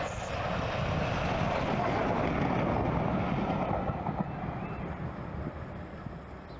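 LNER A4 steam locomotive 4464 Bittern and its coaches passing close by at speed: a dense rush of exhaust and wheels on rails, loudest about one and a half to three and a half seconds in, then fading as the train draws away.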